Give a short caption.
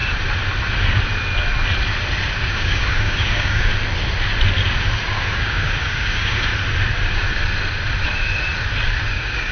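Wind buffeting the microphone over a steady wash of street traffic noise while riding through city streets.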